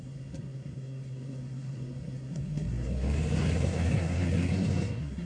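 Pickup truck engine running, then revving up hard as the truck accelerates, about two seconds in. It holds high revs for a couple of seconds, then drops off in pitch and loudness near the end.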